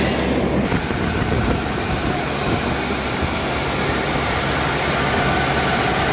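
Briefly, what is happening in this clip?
Steady running noise of a full-auto vacuum forming machine and the factory machinery around it, with a constant low hum and a few faint steady tones. A couple of sharp clicks come in the latter part.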